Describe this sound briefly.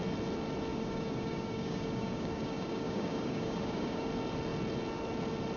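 RC model airplane's motor and propeller running steadily in flight, heard from on board: one held whine that does not change pitch, over a heavy rush of air.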